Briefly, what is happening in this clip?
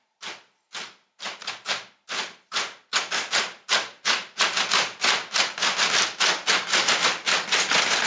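A group of hands patting and slapping a floor mat. It begins as a few scattered pats.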